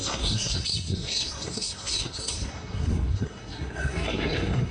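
Forest birds chirping and calling, a quick run of short high calls in the first half and a few scattered ones later. A low rumble on the microphone runs underneath and is heaviest from about three seconds in.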